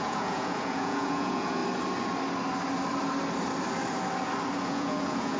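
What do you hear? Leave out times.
Steady, loud din of a large crowd echoing through an indoor sports hall.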